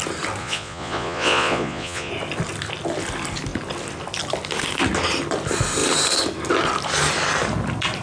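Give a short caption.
Two people eating rice and rajma curry with their hands from steel plates, heard close-up: chewing and mouth smacks with many short, irregular clicks, and fingers working the rice on the plates.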